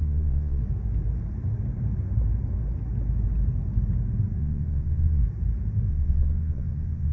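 Steady low rumble of road and engine noise inside the cabin of a moving Mercedes E 300 coupé, at an even level with no change in pitch.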